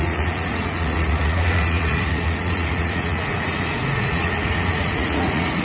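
Steady hissing workshop noise with a low hum underneath.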